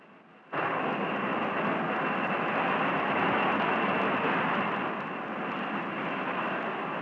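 Jet aircraft in flight: a steady rushing engine noise with a thin high whine on top. It starts abruptly about half a second in and eases slightly after the middle.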